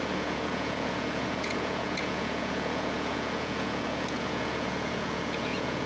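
A steady machine hum with an even rushing noise, unchanging throughout, and a couple of faint clicks about one and a half seconds in.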